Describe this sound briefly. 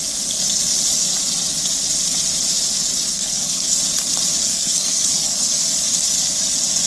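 Beef rolls frying in melted butter and oil in a cast-iron pan.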